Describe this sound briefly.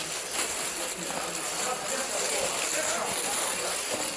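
Clear plastic wrapping crinkling and rustling as handbags are pulled out of their packaging, in a quick run of small crackles and clicks, with voices murmuring in the background.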